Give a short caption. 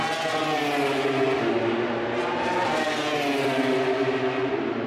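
Racing motorcycle engines running at speed around the circuit: several overlapping engine notes rising and falling in pitch as the bikes accelerate and change gear, swelling and fading.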